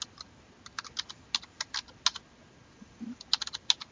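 Computer keyboard keys being typed in short irregular bursts of clicks, entering a subtraction into a calculator emulator.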